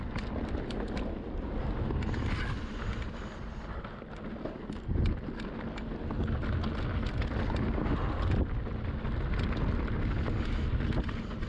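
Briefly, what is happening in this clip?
Wind rushing over the microphone during a ride down rough rock trail, with frequent short clattering knocks throughout.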